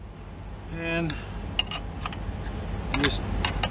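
Open-end wrench clinking against the belt tensioner bolts, a handful of short, sharp metallic clicks spread through the second half, over a steady low rumble.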